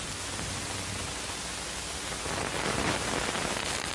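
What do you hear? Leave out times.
Steady hiss of an early sound-film soundtrack.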